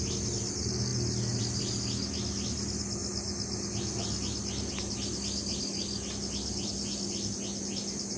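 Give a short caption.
A steady chorus of insects trilling high and fast, with a few short bird chirps now and then and a low steady hum underneath.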